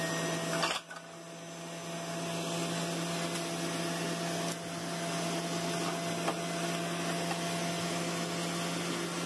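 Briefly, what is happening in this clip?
Electric kitchen mincing machine running with a steady motor hum.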